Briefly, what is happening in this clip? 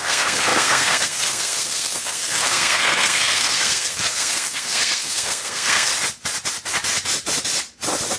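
A steady, loud hissing jet of spray blasting grime off a small engine sprocket.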